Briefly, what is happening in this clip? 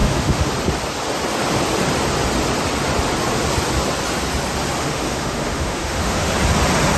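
Hurricane-force wind and heavy rain: a steady rushing that swells and eases in gusts.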